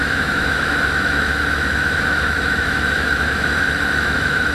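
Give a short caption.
Rotax 912 flat-four engine and propeller of a microlight trike running steadily in cruise flight. It is an even, unbroken drone with a strong high hum and a low rumble underneath, with no change in power.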